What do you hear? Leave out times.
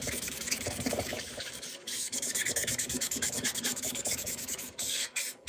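A cloth rag dampened with dye solvent rubbing over the finished surface of a dyed quilted maple guitar body, wiping dye off the centre.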